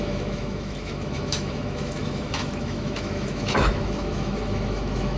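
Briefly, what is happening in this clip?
Steady low hum of background noise.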